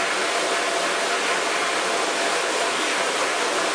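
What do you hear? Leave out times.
Steady hiss of water spraying from a hand-held hose nozzle onto a screen-printing screen's mesh, washing out the unexposed photo emulsion to develop the stencil.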